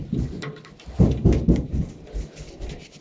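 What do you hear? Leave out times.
Close handling sounds of fingers working a small brass fitting into a gas water heater's control valve.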